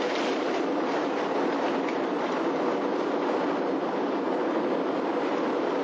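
Pan of seafood sizzling steadily as the cognac used to deglaze it cooks off, a dense, even crackle.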